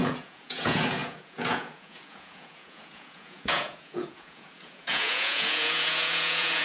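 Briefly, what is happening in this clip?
A series of scattered knocks and clatters of steel pieces being handled at a bench.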